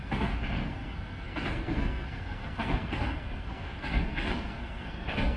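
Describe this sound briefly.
Container freight train rolling past, its wagon wheels clacking over the rail joints in a steady repeating rhythm over a continuous rumble.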